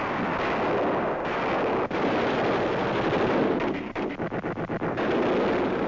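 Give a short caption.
Heavy, continuous battle gunfire: rapid rifle and machine-gun shots crackling one after another.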